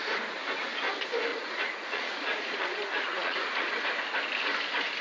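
Steam locomotive working as it approaches, its exhaust beating in a quick run of short chuffs over a constant noisy hiss.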